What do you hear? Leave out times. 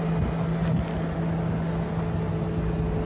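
2006 Isuzu Giga concrete mixer truck's diesel engine idling: a steady low rumble with a constant humming tone.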